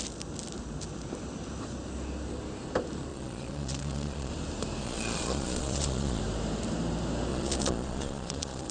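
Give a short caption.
Engine of a road vehicle running steadily as it drives along, its pitch drifting slightly up and down over road noise.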